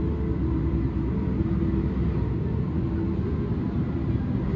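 CC206 diesel-electric locomotive running with a steady low rumble as it draws a passenger train slowly into the platform.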